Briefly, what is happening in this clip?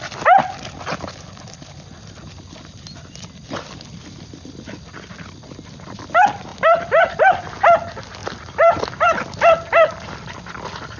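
Beagle barking.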